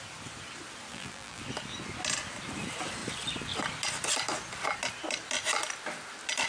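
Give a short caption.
Perforated metal skimmer ladle stirring cooked rice pilaf in a large metal pot, clinking and scraping against the pot's sides in repeated runs of quick clinks.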